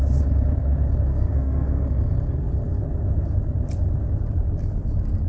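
Steady low rumble of a vehicle's engine and road noise heard from inside the cab while driving.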